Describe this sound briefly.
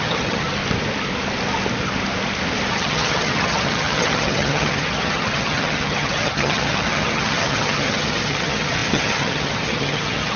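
Small waves rippling and lapping in shallow water at the shore, a steady rush of water noise. A faint steady low hum runs underneath.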